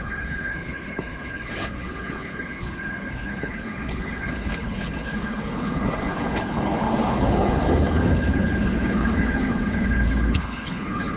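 A steady mechanical whine of several high tones over a low rumble, growing louder as it goes, with light clicks and one sharp click near the end.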